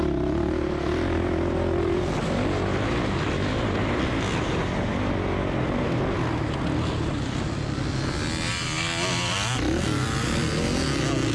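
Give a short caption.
A three-wheeler ATC's race engine, heard from on board at full race pace. Its note rises and falls as the throttle opens and shuts through the turns.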